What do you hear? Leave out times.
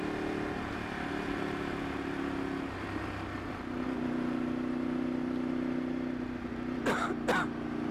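Ducati 848 EVO's L-twin engine running under load while riding, its pitch easing off and climbing back several times with throttle and gear changes.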